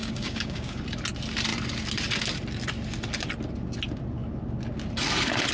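Aluminium foil crinkling and crackling in quick clusters as a partly eaten burrito is handled and wrapped in it, with a louder rustle near the end.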